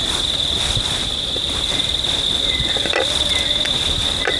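Steady high-pitched trill of crickets, with two short sharp clicks about three seconds in and again a second later.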